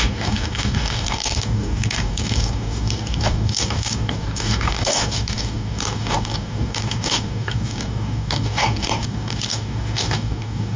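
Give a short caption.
Marshmallow floam slime, melted and sticky, being pulled and squished out of a plastic deli container by hand.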